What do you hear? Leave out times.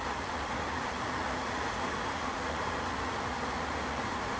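Hanshin 1000 series electric train running, heard from inside the car: a steady rumble of wheels on the rails, with a faint whine that drifts slightly in pitch.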